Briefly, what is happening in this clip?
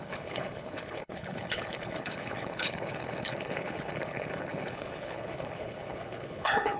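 Whole chicken sizzling as it fries in a pot, with metal tongs clinking against the pot a few times as the bird is turned.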